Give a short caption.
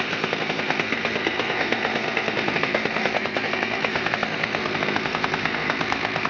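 Husqvarna 359 chainsaw's two-stroke engine idling steadily with no hand on the throttle.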